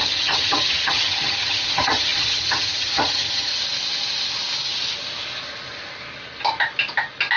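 Food sizzling in a frying pan on a gas hob, with a spatula knocking and scraping against the pan every half second or so. The sizzle dies away about two-thirds of the way in, followed by a quick run of sharp metal clinks on the cookware near the end.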